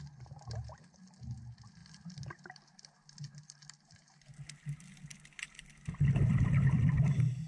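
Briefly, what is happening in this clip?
A scuba diver breathing through a regulator, heard underwater.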